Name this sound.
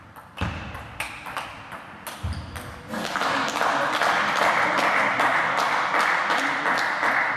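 table tennis ball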